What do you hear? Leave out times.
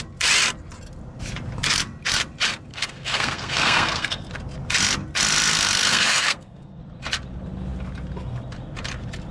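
Metal hand tools clicking and knocking on the exhaust manifold bolts and studs of a small-block Chevy 350.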